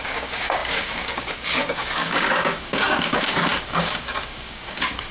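EPO foam model airplane being handled and shifted on a workbench: scattered rubs, scrapes and light taps of foam and plastic against the bench surface.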